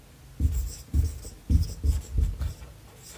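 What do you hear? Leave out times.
Marker pen writing on a whiteboard.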